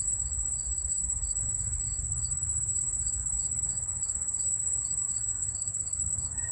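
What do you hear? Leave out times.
Crickets or similar insects calling: a continuous high-pitched trill.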